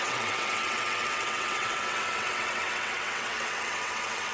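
Keystone R-8 8mm film projector running steadily, its motor and film-advance mechanism making an even mechanical whir with a faint steady high whine. It runs on a freshly lubricated mechanism and a new rubber drive belt.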